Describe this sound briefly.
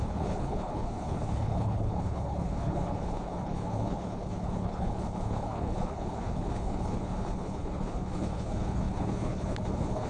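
Ducati Monster 620's air-cooled L-twin engine running at a steady cruise, heard over wind noise on the microphone. Its pitch holds nearly even, edging up slightly over the stretch.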